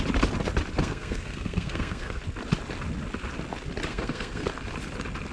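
Mountain bike rolling over rough trail: an irregular clatter of tyres striking rock and the bike rattling, over a low constant rumble.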